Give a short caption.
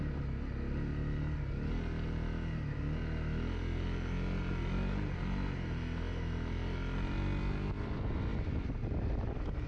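Honda CRF250 Rally's single-cylinder four-stroke engine running at low revs.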